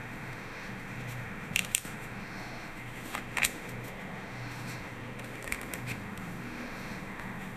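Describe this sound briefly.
Hands handling Kinder Joy packaging.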